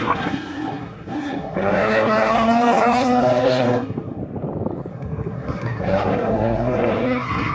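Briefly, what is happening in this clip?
BMW drift cars sliding: engines revving hard in repeated rising surges, and tyres squealing in long, drawn-out slides.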